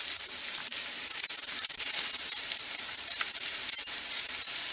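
Sliced onions, garlic and curry leaves sizzling in hot oil in a clay kadai, an even hiss with scattered crackles, while a metal spoon stirs through them.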